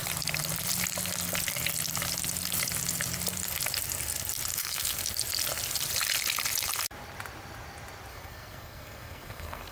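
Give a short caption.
An egg frying in oil in a pan over a wood fire.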